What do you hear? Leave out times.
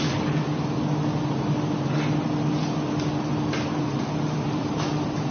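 Steady hum of processing-room machinery, two low steady tones held throughout, with about five short sharp clicks or rustles scattered through it.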